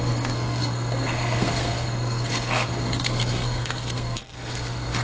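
Paper rustling and crinkling as fingers fold and crease a strip of paper, with a few sharper crinkles in the second half, over a steady low hum.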